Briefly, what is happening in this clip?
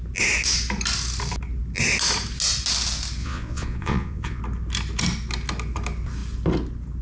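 Irregular clicks, taps and scrapes of a screwdriver and stiff copper wires against a plastic outlet receptacle as the wires are pushed into its back-wire holes and the terminal screws are tightened.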